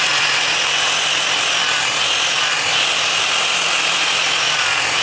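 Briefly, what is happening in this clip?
Electric angle grinder running steadily, its pink abrasive disc pressed flat against a steel karambit blade to grind and sand the blade's face.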